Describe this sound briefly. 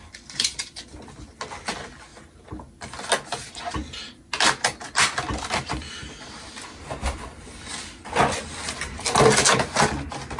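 Irregular rustling, tapping and knocking of cardboard collection boxes and foil Pokémon booster packs being unpacked and set down on a desk, with a few louder knocks.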